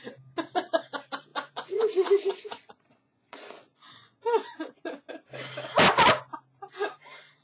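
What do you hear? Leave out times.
A woman laughing hard in rapid bursts.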